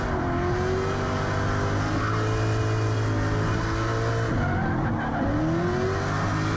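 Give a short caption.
A drift car's engine revving hard, its pitch climbing again and again as the throttle is worked through a long slide, with the tyres squealing. It is heard close up from the outside of the car.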